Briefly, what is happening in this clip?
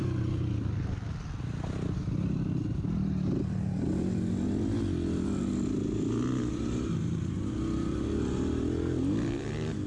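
A Yamaha TT-R125 dirt bike's single-cylinder four-stroke engine, heard from the rider's seat, revving up and easing off again and again as it is ridden along a trail. The engine is loud, with wind noise and clattering over bumps.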